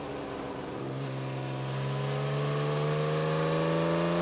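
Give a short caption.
Honda CBX1000's air-cooled inline-six engine through a loud modified Marving exhaust, pulling under load with its pitch slowly rising.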